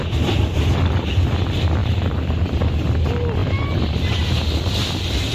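Wind buffeting a phone's microphone on a moving amusement-park ride: a loud, low rushing that cuts off suddenly at the end.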